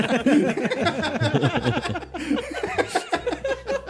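Several people laughing and chuckling together, a string of short overlapping laughs.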